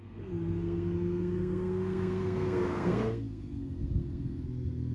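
Infiniti Q50 sedan's engine running at a steady pitch as the car approaches, with a rising hiss of road and wind noise. About three seconds in, the note sweeps up briefly and the hiss cuts off, leaving a lower, steady hum.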